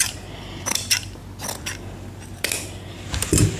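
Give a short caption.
Tailor's scissors snipping, a string of about ten short, sharp cuts at uneven intervals.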